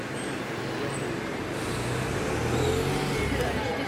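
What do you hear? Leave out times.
City street traffic: a steady wash of road noise with a car passing.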